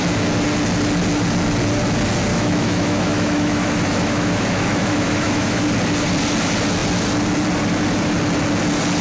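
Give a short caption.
Machinery of a PE film washing and recycling line running: a loud, steady industrial drone with constant low humming tones over a rushing noise.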